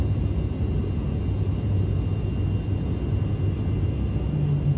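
Airliner engines and rushing air heard from inside the passenger cabin, a steady loud drone, with the flaps lowered near the runway. A second low hum joins in about four and a half seconds in.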